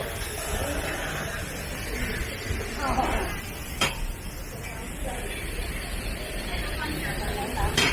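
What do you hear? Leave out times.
Outdoor background of people talking at a distance over a steady low rumble.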